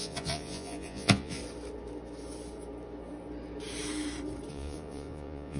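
Paper and drawing-tool handling on a desk: one sharp tap about a second in, as a ruler is set down on the paper, then soft rubbing against the paper.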